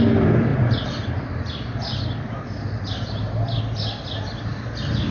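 Birds chirping, short high falling chirps repeating about once or twice a second, over a low steady background hum.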